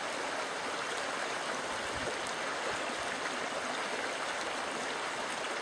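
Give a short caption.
Shallow, rocky river running over stones, a steady rush of water.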